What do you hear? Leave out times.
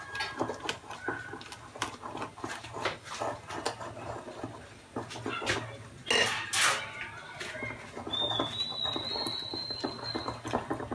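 A wire whisk beating a thick creamy mixture in a ceramic bowl: quick, irregular clicks and scrapes of the wires against the bowl.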